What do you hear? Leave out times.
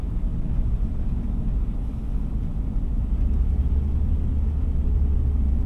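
Mercedes-Benz W126 driving along a highway, heard from inside the cabin: a steady engine drone over loud, low road rumble.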